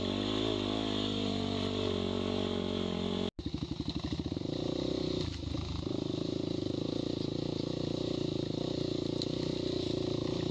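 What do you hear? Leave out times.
Yamaha WR250 enduro motorcycle's single-cylinder four-stroke engine running under changing throttle over loose rock, its pitch rising and falling again and again.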